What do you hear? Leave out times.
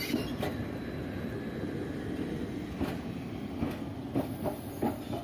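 Electric TER regional train running in along the platform: a rumble of wheels on rail that builds up, sharp clicks of wheels over rail joints, and high-pitched wheel squeal.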